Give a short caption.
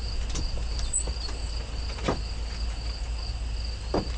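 Crickets chirping in steady, evenly repeating pulses.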